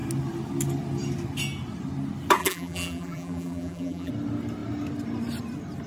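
Metal tools and engine parts clinking against one another over a steady low machine hum, with one sharp metallic clink a little under two and a half seconds in.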